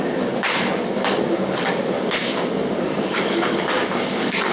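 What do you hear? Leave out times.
Several short, sharp clicks and taps over a faint steady hiss.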